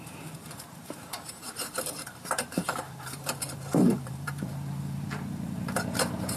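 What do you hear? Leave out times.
A hand handling and turning a spin-on oil filter under a truck, with scattered small metal clicks, clinks and rubbing.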